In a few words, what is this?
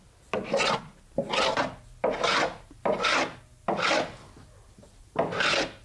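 hand plane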